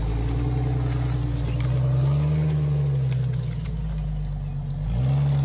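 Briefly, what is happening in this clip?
Off-road Jeep engine revving up and down again and again, its pitch rising and falling in repeated surges.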